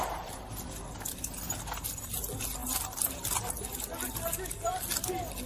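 Police body-camera audio during a foot chase: a rushing noise that dies away in the first half-second, then scattered clicks and rustling of gear, with shouted voices near the end.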